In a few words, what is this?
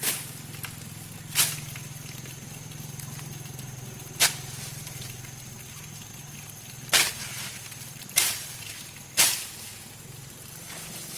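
hand tool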